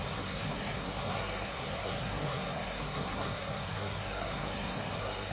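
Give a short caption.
De Havilland Canada DHC-6 Twin Otter's two PT6A turboprop engines running at taxi power: a steady propeller drone under a thin, high turbine whine.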